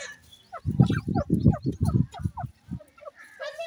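Grey francolins calling: a short call with an arching pitch at the start and again near the end. In between, about half a second in, comes a rapid run of low, loud clucking pulses, roughly five or six a second, lasting about two seconds.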